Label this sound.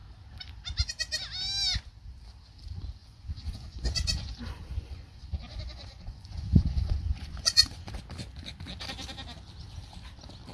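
goat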